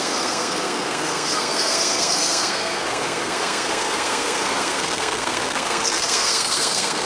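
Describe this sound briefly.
Go-kart engine running hard, its pitch rising and falling again and again as the throttle comes on and off through the corners.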